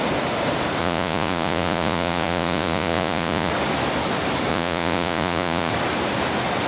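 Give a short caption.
Rocky mountain stream rushing and cascading over boulders: a steady, unbroken rush of white water.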